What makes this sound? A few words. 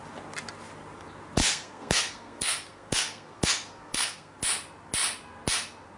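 laser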